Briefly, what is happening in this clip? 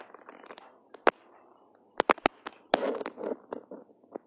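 Handling noise from a handheld phone: a crackling rustle broken by irregular sharp clicks and knocks.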